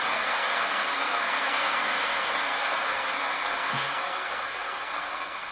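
Electric kettle heating water with a steady rushing hiss; about four seconds in its switch clicks off and the hiss starts to die away.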